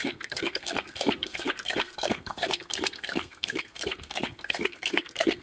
Large Dog Drinking
Male labrador retriever drinking water without panting.
drinking, lap, Dog